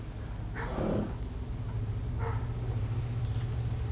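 A horse blows out through its nostrils about a second in, once, with a fainter blow near the middle, as it sniffs at the floor of the trailer. A steady low hum runs underneath.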